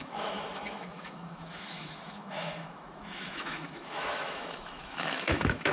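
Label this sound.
unicycle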